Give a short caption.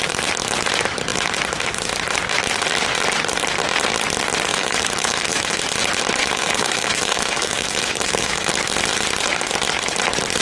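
A firework fountain burning, giving a dense, rapid crackle over a steady hiss of sparks.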